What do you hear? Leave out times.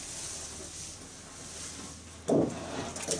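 Short, high-pitched animal whines in three spells, among soft rustling and clicks.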